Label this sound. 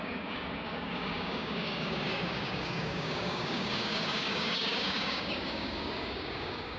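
jet airliner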